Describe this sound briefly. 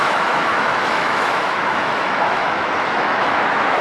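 New York City subway trains running on the Williamsburg Bridge's elevated tracks.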